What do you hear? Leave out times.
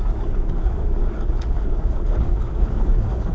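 UAZ Bukhanka (UAZ-3909) van's engine running steadily as it drives a rough forest dirt track, heard from inside the cab as a low drone.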